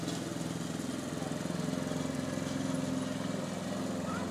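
Gasoline walk-behind lawn mower's small engine running at a steady speed as the mower is pushed across the lawn.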